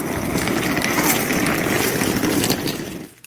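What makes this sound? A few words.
ambience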